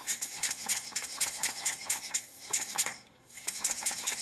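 Stuart Models beam engine running on compressed air, started by a turn of the flywheel: a rapid, even train of sharp exhaust puffs and light metallic clicks, breaking off briefly about three seconds in and then picking up again. Its valve timing is not yet correct.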